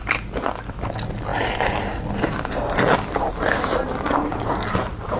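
Close-miked crunching and chewing of a deep-fried breaded pork cutlet, with irregular crisp crunches, the loudest about two and a half seconds in.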